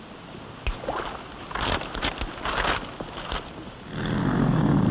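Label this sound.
airplane engine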